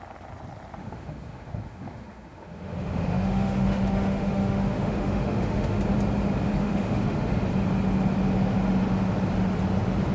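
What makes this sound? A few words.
SUV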